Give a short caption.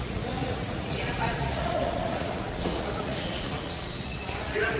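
A volleyball being struck and hitting the hard court of a large gym hall.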